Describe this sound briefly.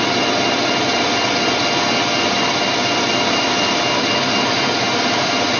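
Metal lathe running steadily with its four-jaw chuck spinning, a carbide tool on the compound slide turning a centre point on a steel stub held in the chuck.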